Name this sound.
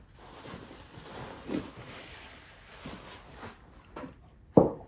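paper napkin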